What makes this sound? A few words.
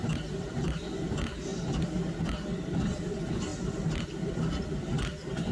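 footsteps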